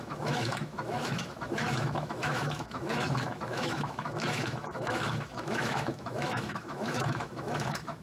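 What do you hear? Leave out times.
Brastemp BWK15 top-load washing machine agitating.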